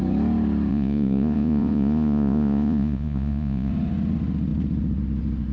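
ATV engine running under throttle, its pitch wavering up and down, then easing off about two and a half seconds in to a lower, steadier running.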